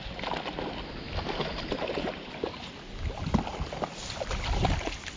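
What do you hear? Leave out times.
Irregular rustling and small knocks from handling gear and moving through dry leaves on a streambank, over a low rumble of wind on the microphone.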